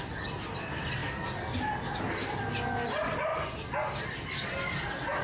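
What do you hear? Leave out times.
Small birds chirping and calling in a busy morning chorus.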